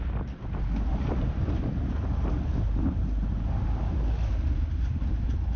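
Sportfishing boat's engines running hard with water churning at the stern, under a loud steady rumble of wind buffeting the microphone.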